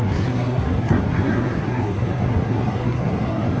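Steady low hum of a truck cab, from the idling engine or its climate fan, with faint rustling of paracord being handled.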